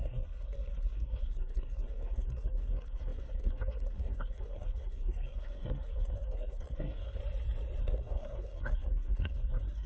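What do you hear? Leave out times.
Muffled underwater sound picked up through a GoPro's waterproof housing: a steady low rumble with a constant hum, and scattered faint clicks.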